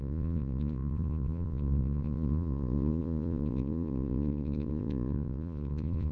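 Jeep Liberty CRD's 2.8-litre four-cylinder turbodiesel, heard from inside the cabin, revving up and easing back down repeatedly in four-low while the vehicle is stuck in hard-packed frozen snow. The engine note climbs about two and a half seconds in, holds for a couple of seconds, drops, then climbs again near the end, over a steady high whine.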